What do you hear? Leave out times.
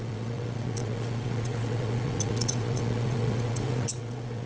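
Steady low background hum with a few scattered light metallic clicks and clinks from a small wrench and steel nuts being worked on a loose stud.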